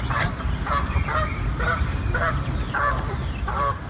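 Geese honking over and over, about two calls a second, over a steady low rumble.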